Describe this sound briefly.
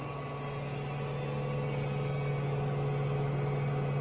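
LeBlond Regal Servo Shift 26" x 144" engine lathe running under power.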